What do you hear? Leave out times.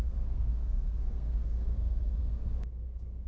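Inside a highway coach on the move: steady low rumble of the engine and road with a hiss of tyres on the wet road.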